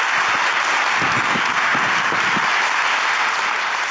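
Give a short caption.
Audience applauding.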